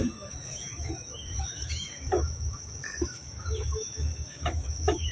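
Steady high-pitched drone of insects, with a few short knocks scattered through it.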